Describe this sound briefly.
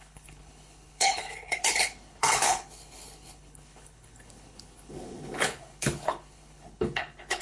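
A spoon, jars and a bowl knocking, clinking and scraping on a kitchen worktop as hummus ingredients are spooned in, in several short bursts of clatter with quieter gaps between.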